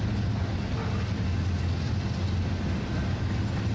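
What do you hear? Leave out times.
Double-stack container well cars of a BNSF freight train rolling past: a steady, loud rumble of steel wheels on the rails.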